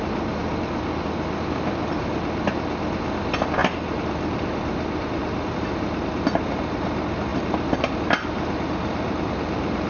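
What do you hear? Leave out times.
Volvo FM 330 truck's diesel engine running steadily at idle, powering the hydraulics of a skip-loader whose arms are being lowered over a skip container.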